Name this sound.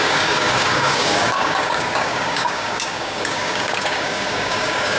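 utensils on bowl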